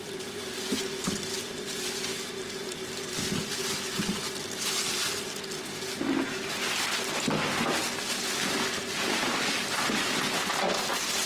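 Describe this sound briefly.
Fruit and plastic bags being handled in a wet plastic cooler box.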